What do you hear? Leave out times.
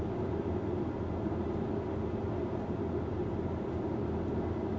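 Hoover Link X Care HLX C10DRGR condenser tumble dryer running mid-way through a Rapid 45 drying cycle: drum turning and fan running with a steady rumble and hum.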